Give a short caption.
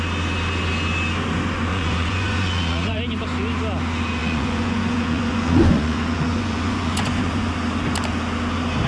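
Hyundai hydraulic excavator's diesel engine running steadily, over the rushing of a river.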